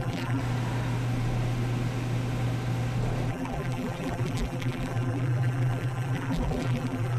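Steady low hum of a human centrifuge flight trainer running, heard from inside its gondola through the cockpit microphone.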